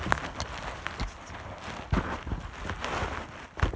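Handling noise: rustling with a few soft, irregular knocks as a phone camera is moved about.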